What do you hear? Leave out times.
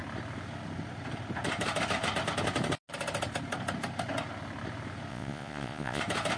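Diesel engines of backhoe loaders running while digging, with the clatter of the machines working.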